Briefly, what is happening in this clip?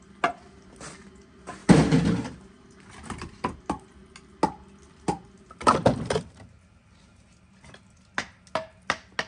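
Split firewood logs knocking and clattering as they are picked off a woodpile and dropped onto each other.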